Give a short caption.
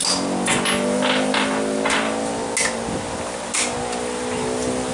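Scattered sharp metallic clicks and clinks of a socket wrench on the rear differential plug as it is done up after the oil change, over a faint steady hum.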